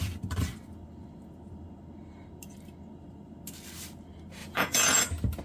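Metal spoon scraping seeds and pulp out of a halved raw butternut squash in a few quick strokes that stop about half a second in. About four and a half seconds in, a loud, brief metallic clatter of the spoon.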